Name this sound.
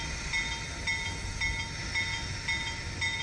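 train bell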